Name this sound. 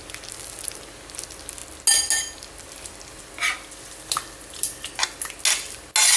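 frying pan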